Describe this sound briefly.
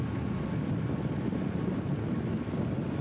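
Steady rumble of Southern Pacific diesel freight locomotives running alongside, mixed with the road and wind noise of a car pacing the train.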